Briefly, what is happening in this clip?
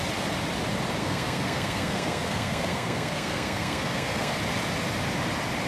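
Floodwater in a river in spate rushing over a weir and through the channel below.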